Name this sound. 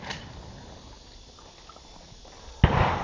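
shotgun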